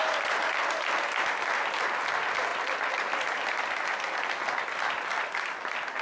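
A small outdoor crowd applauding, the clapping gradually dying down.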